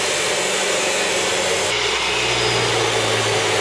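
Abrasive chop saw grinding steadily through thick steel oil well pipe, its cut-off wheel worn down to a smaller diameter. The tone changes about halfway through.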